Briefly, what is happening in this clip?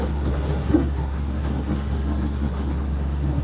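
Kioti compact diesel tractor running steadily under load while dragging a Woods box blade, teeth raised, through gravel and dirt, with rough scraping over the engine's hum.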